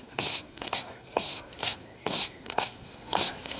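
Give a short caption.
Squeeze bottle of peanut butter sputtering out its last squirts: an irregular run of about fifteen short, sharp spurts of air and paste, a few of them loud.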